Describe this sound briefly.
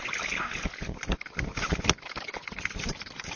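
Irregular knocks, clicks and rubbing of a cordless chainsaw's plastic case being handled and worked on with a screwdriver during disassembly.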